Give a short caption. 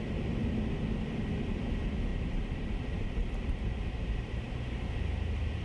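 The 2019 Corvette Z06's supercharged 6.2-litre V8, heard from inside the cabin while driving, over steady road noise.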